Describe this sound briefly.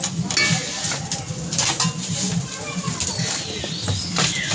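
Hot cooking oil hissing and crackling in an iron karahi as it heats for frying fish and is stirred with a spatula.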